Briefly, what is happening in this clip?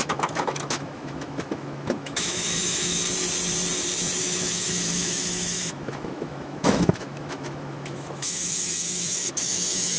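A TIG welding arc on an aluminium fuel tank, a steady loud buzzing hiss with a hum running through it as the filler-neck bung is welded in, stopping and restarting a few times.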